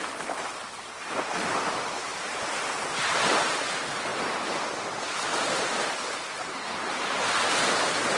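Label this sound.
ocean waves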